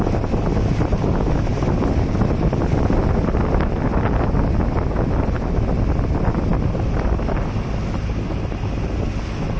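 Steady wind buffeting the microphone on a moving outrigger boat, over the boat's engine running and water rushing past the hull. The wind eases slightly about seven seconds in.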